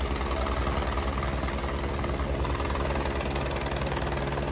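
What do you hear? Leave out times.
Helicopter approaching and coming in to land, its rotor and engine running steadily and getting slightly louder as it nears.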